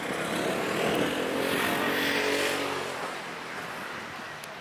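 A motor vehicle passing by, its engine swelling for about two seconds and then fading away.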